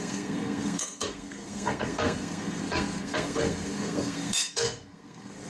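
Metal spoon clinking and scraping against a ceramic plate as chopped meat is scooped onto flatbread: about half a dozen short clinks, the loudest near the end, over a steady low hum.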